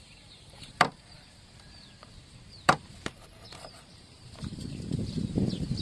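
Cleaver chopping through a frog onto a wooden chopping block: two sharp chops about two seconds apart, the second followed by a lighter knock. A low, uneven rumbling sound fills the last couple of seconds.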